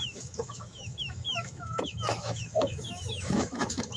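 Chickens clucking quietly, over a string of short, high, falling chirps repeating several times a second, with scattered light clicks and rustles as hands feel through the nest shavings and eggs under a broody hen.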